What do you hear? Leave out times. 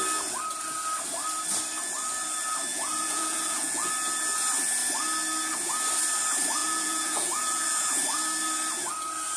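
UV LED flatbed printer printing onto a glass wine bottle on its rotary attachment.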